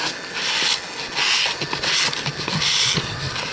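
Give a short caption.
Irregular rustling and crackling that swells and fades in short surges, with a few sharp clicks.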